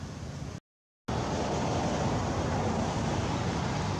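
Steady rushing outdoor background noise. It drops out to silence for about half a second about a second in, then comes back louder.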